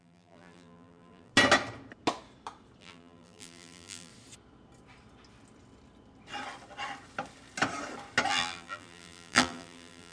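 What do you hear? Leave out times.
Cooking at the stove: a nonstick skillet, utensils and dishes clank and knock in bursts as scrambled eggs are made.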